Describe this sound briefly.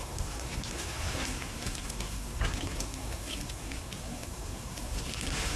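Hands rolling a crisp, fried grated-potato sheet around its chicken and pepper filling.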